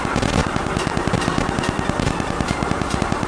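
Microphone static: a steady, rapid train of crackling clicks, about ten a second. It comes from the substitute microphone used instead of a lapel mic, which puts more static than normal on the recording.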